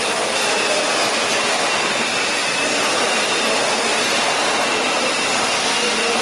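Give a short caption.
Victoria side of a large horizontal tandem-compound mill steam engine running.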